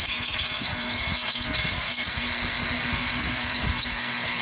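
Dremel rotary tool running with a steady whine, its bit grinding down a dogface puffer's overgrown dental plates in rasping spells for about the first two seconds. After that the tool runs on mostly free, with one brief touch and a sharp click later on.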